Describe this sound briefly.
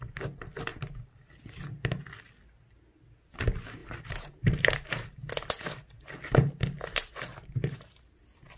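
Clear glitter slime, slightly sticky and melted, being squeezed, stretched and pressed by hand, giving rapid sticky crackling clicks and pops.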